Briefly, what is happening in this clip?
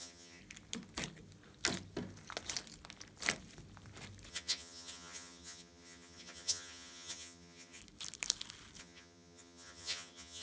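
Glossy slime being poked, stretched and pressed by hand: irregular sharp clicks, pops and crackles as air pockets in the slime burst.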